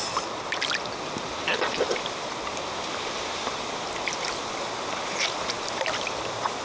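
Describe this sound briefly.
Water splashing and sloshing as hands work and rinse a large, freshly gutted fish in a shallow stream, over a steady hiss of water.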